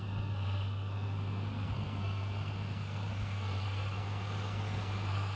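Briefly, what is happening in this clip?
Agri Master 1204 tractor's six-cylinder diesel engine running steadily under load while pulling a New Holland BB960 large square baler, with the baler's machinery running along. A constant low drone.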